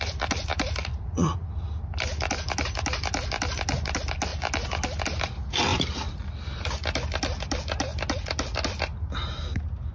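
Hand trigger spray bottle pumped rapidly, over and over, in several quick runs of short hissing squirts with brief pauses between them, spraying liquid conditioner up onto the truck's front suspension rubber. A steady low hum underlies it.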